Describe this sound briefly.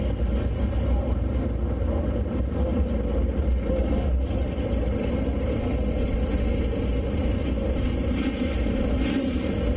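A car engine idling with a low, steady rumble while the car creeps forward in the drag-strip staging lanes.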